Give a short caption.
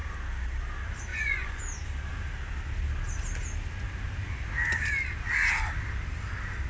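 Birds calling over and over in short calls, over a low rumble, with several sharp clicks scattered through.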